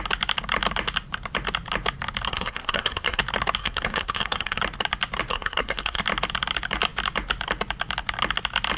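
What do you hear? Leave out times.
Keychron K2 v2 mechanical keyboard in stock form (Gateron Brown switches, plate-mounted stabilizers, ABS keycaps, no case foam) being typed on. A few scattered single keystrokes.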